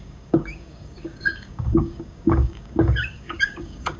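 Felt-tip marker writing on a whiteboard: a series of short squeaky strokes as a number and a word are written.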